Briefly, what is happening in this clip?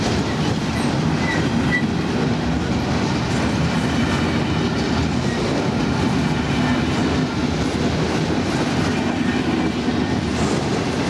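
A CSX intermodal freight train's double-stack container cars and trailer cars rolling past close by at steady speed: a continuous rumble of steel wheels on the rails with repeated clicks and knocks.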